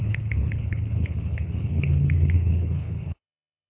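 Steady low rumble of background noise from an open microphone, with a run of about ten short high chirps, roughly four a second. The sound cuts off abruptly to silence about three seconds in.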